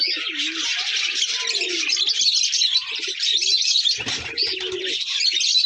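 Domestic pigeons cooing, once in the first second or so and again about four seconds in, over the steady high chirping of many small cage birds.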